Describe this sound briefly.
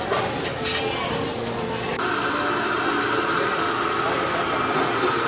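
Gas stove burner under a pan of boiling soup: a few light clinks.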